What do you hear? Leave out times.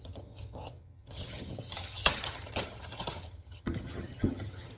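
Handling of a DVD box-set case: the fold-out cardboard sleeve and plastic disc trays rustle, scrape and click as it is turned over and opened, with scattered sharper taps over a low steady hum.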